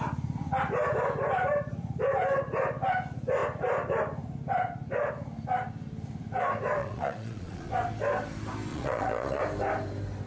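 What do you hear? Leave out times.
A steady low drone.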